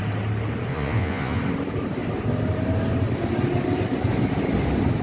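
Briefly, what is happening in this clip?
Vehicle driving along a road: steady engine and road noise, with a few faint rising and falling whines and wind buffeting the microphone.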